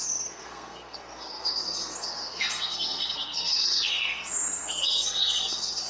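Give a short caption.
Songbirds singing: high, fast twittering and trilled phrases, one after another and often overlapping.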